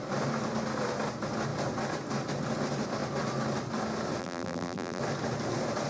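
FBC CIP 10 wood chipper with a 13 hp Honda petrol engine, chipping a long branch. Dense, rapid cracking and crunching of wood as the cutter bites it into chips, over the engine running under load.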